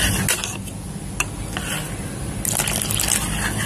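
Wire whisk beating a thick gram-flour and curd batter in a ceramic bowl: wet squishing with the whisk's wires clicking against the bowl, a sharp click about half a second in and a cluster of clicks near three seconds.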